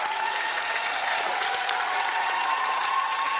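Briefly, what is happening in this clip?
Audience applauding.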